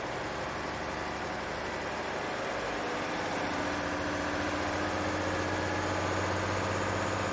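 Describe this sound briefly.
Engine running steadily.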